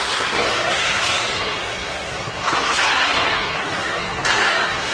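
Hockey skate blades scraping and carving on the ice in a series of hissy strokes, each starting suddenly and trailing off, with fresh scrapes about a second in, halfway through and past the four-second mark. A low steady hum runs underneath.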